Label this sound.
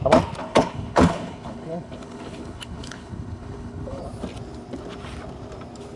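cordless drill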